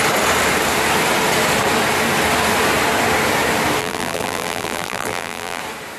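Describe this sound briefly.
Automated machine running with a steady mechanical whir.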